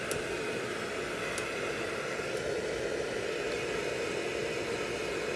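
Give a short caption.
Handheld hair dryer running steadily: an even rush of blown air with a faint steady motor whine.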